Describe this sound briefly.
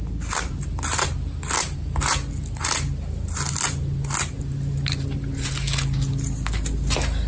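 Foam being worked by hand.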